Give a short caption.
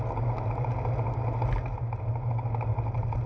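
Steady low rumble of wind and road vibration picked up by a handlebar-mounted GoPro Hero 4 on a moving bicycle, with a few faint ticks.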